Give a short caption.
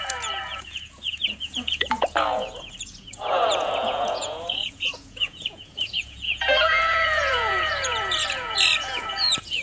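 Chickens calling: young chicks peeping in short high chirps, with clucking.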